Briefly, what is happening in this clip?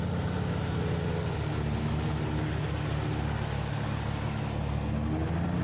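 Land Rover Discovery TD5's five-cylinder turbodiesel engine revving hard under load as the truck churns through deep mud and water, revs rising and falling again and again.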